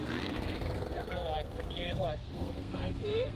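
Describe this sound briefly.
Motocross dirt bike engines being ridden hard, the pitch climbing and dropping again and again with throttle and gear changes.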